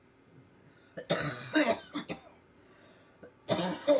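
A person coughing: a bout of several quick coughs about a second in, and another bout starting near the end.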